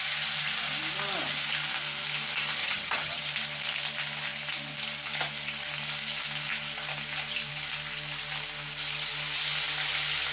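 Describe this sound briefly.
Whole fish frying in hot oil in a frying pan.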